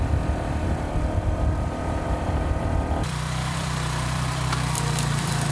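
An uneven low rumble for about the first three seconds, then an ATV (four-wheeler) engine running steadily at low speed as it drives slowly through the woods.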